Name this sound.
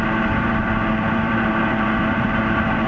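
boat engine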